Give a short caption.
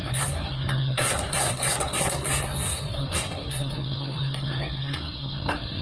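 Hand ratchet wrench clicking in quick runs as the 13 mm bolts of a fender-to-front-end bracket are backed out.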